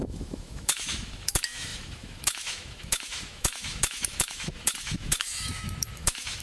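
Walther P22 .22 pistol firing through an oil-filter suppressor: a string of about ten sharp, clanking shots, half a second to a second apart. The rounds are supersonic .22 hypersonic ammunition, so each shot still carries a crack.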